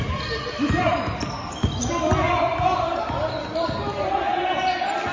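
A basketball being dribbled on a wooden sports-hall floor, its bounces landing as repeated thuds at an uneven pace. Players' voices call out over the top.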